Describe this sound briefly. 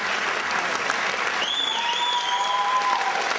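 Audience applauding steadily.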